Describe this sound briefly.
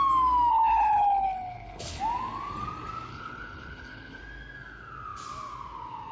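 MFS fire truck siren on an emergency run.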